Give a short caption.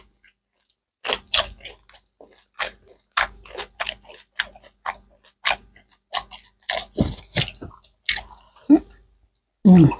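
Close-up crunching and chewing of crisp Hmong egg rolls: scattered sharp crackles.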